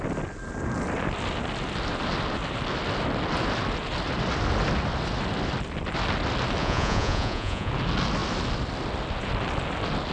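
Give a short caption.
Strong wind buffeting a camera microphone while windfoiling: a loud, steady rushing rumble that rises and falls in gusts.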